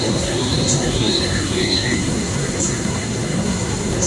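Tropical rainforest insects droning steadily and faintly, with short high chirps repeating about every second and a half and a few rising whistled calls over the top.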